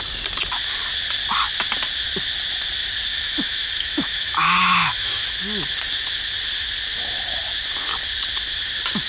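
Steady high chirring of forest insects, with scattered clicks and two short louder bursts of noise, one at the start and one about four and a half seconds in.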